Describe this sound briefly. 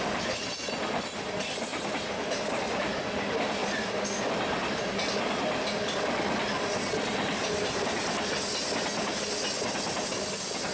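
Freight cars of a BNSF coal train rolling past at speed: a dense rumble and clatter with repeated clicks of wheels over rail joints.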